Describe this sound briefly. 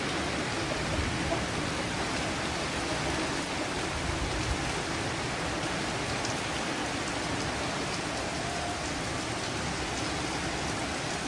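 Heavy rain pouring steadily onto leaves and paving, a dense, even hiss.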